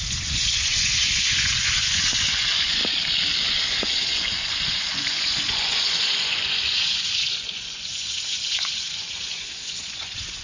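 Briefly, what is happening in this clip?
Red rock cod fillets sizzling in hot oil in a cast-iron skillet over a wood fire, with a few scattered pops.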